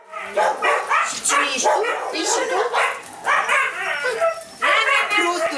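Several dogs barking, yipping and whining excitedly, one short high call after another with hardly a pause.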